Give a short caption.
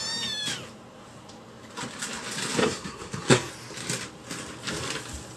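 Young kitten meowing repeatedly in high, wavering calls, begging for food.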